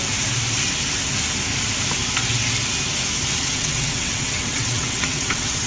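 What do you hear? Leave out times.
Beef strips and vegetables sizzling steadily in a hot stainless frying pan as they are stirred with a wooden spoon.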